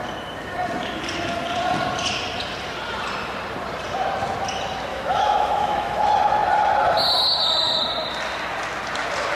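Basketball game sounds on a hardwood court: a ball dribbling, sneakers squeaking and crowd voices. The crowd grows louder from about five seconds in, and near the end a sustained high whistle blast from the referee calls a foul.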